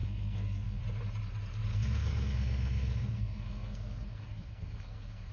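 1970 Dodge Coronet's 383 V8 idling, with a single sharp knock just after the start. About one and a half seconds in, the engine note deepens and swells for a second and a half as the car pulls away, then eases off.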